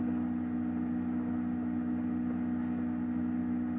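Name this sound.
hum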